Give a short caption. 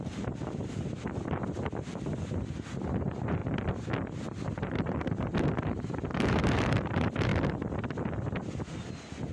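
Wind buffeting the microphone in gusts, rising and falling throughout, over the wash of sea waves breaking on the shore.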